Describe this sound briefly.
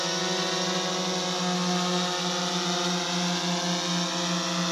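DJI Phantom 4 quadcopter's four propellers buzzing in a steady, wavering hum that grows louder as the drone comes down close.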